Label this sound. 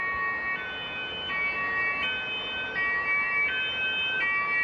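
tune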